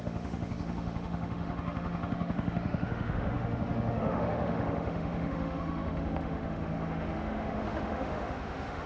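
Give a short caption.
Fire apparatus siren sweeping down in pitch and jumping sharply back up, several times over.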